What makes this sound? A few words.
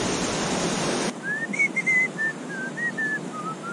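waterfall, bird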